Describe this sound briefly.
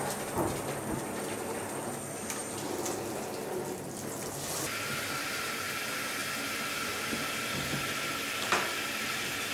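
Water from a handheld shower head spraying and splashing onto a plastic motorcycle airbox in a bathtub while it is scrubbed clean. The spray runs steadily.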